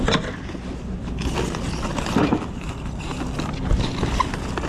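Plastic trays of 2-liter soda bottles being set down and stacked. There is a knock about half a second in and a double knock about two and a half seconds in, over a low steady hum.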